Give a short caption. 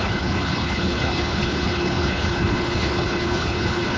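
Metra diesel-hauled commuter train running along the line: a steady rail rumble with a few high whining tones over it. The sound gradually fades as the train moves off.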